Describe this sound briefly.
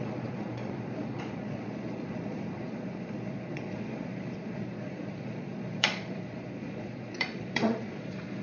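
Metal cutlery clinking and scraping against ceramic plates as a piece of beef is cut and eaten.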